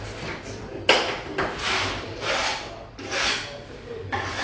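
Hands rubbing and pressing across a large ceramic floor tile in a series of strokes, bedding it into the tile adhesive, with a sharp click about a second in.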